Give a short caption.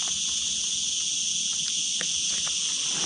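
Footsteps and crackling in dry leaves and brush, with scattered clicks and snaps.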